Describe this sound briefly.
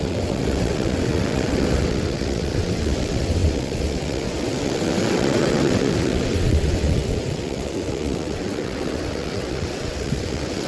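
Gulf of Mexico surf breaking on a sandy beach.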